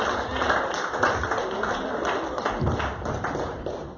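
A small group clapping hands, the claps thinning out and dying away near the end.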